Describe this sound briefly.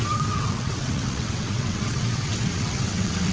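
Steady outdoor background noise.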